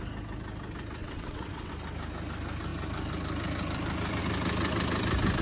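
Land Rover Defender 300Tdi 2.5-litre four-cylinder turbodiesel idling steadily while warm, with no odd noises in it. It gets louder from about one and a half seconds in, then holds steady.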